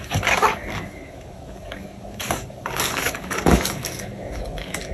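Paper pages of a picture book turning and rustling as the book is handled and lifted, with scattered light clicks and one sharper knock about three seconds in.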